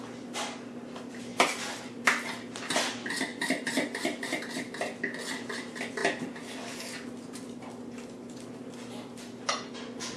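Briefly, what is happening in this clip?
A kitchen utensil scraping and clinking against the inside of a ceramic mixing bowl as a thick, creamy mixture is scooped out into a ceramic baking dish, in irregular scrapes and knocks. A steady low hum runs underneath.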